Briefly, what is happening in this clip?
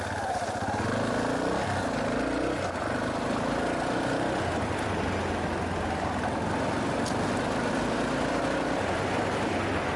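Yamaha Serow 250's air-cooled single-cylinder four-stroke engine running as the motorcycle is ridden on a dirt road, under a steady rush of wind and road noise.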